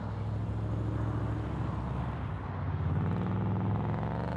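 A vehicle engine running steadily, then revving up about three seconds in, its pitch rising and holding higher.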